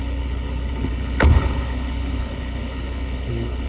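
A single heavy thump about a second in, typical of a car door being shut, over a steady low hum.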